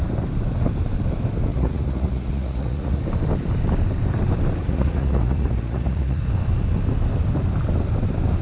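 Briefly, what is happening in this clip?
Wind buffeting the microphone over the steady running of a Suzuki Gixxer 155's single-cylinder engine, riding on a loose gravel road with tyre crackle.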